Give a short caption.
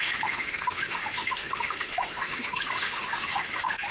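Homemade cement bird bath fountain running: water welling out of the top ball and trickling and splashing down the fountain in a steady patter of small splashes.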